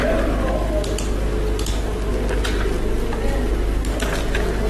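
Computer mouse buttons and keyboard keys clicking, about a dozen short, sharp clicks at irregular intervals over a low steady hum.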